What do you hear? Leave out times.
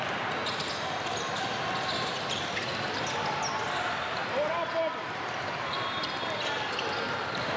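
Basketballs bouncing on a hardwood court and occasional short sneaker squeaks under a steady din of many voices in a large, crowded hall.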